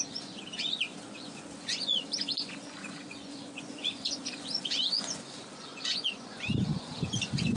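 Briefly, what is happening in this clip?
A mixed flock of aviary finches chirping and twittering.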